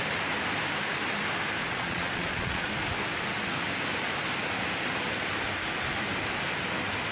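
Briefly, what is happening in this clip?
Heavy hurricane rain pouring steadily, a constant hiss of rain.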